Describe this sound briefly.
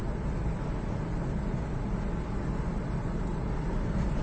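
Steady rumble of a moving car heard from inside its cabin: engine and tyre-on-road noise at an even cruising pace.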